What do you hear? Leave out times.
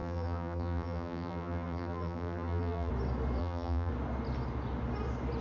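Small birds chirping over and over above a steady low hum.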